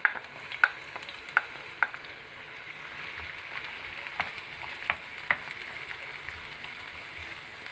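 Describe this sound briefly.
Diced onion sizzling in hot oil in a frying pan, a steady hiss.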